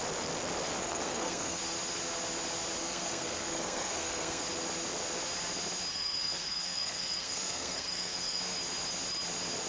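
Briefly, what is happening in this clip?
Small multirotor drone's motors and propellers running steadily in flight, heard close on the aircraft: a loud, constant high whine over a lower even buzz.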